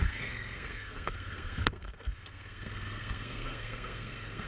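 Honda Africa Twin's parallel-twin engine running steadily at low speed on a rough dirt trail, with three sharp knocks as the bike jolts over the ground; the loudest comes about two seconds in, followed by a short drop in the engine sound.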